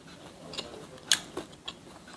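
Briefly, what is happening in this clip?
Close-miked chewing and mouth sounds of a person eating by hand: irregular short wet clicks and smacks.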